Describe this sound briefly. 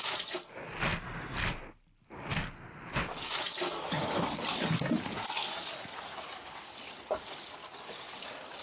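Water pouring from a plastic watering can onto compost in seedling trays and root-trainer pots, watering in freshly sown runner beans.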